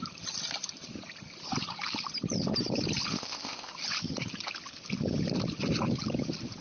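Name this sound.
water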